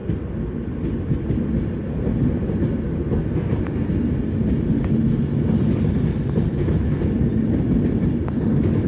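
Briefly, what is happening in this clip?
Avanti West Coast Class 390 Pendolino electric train passing close by at the platform.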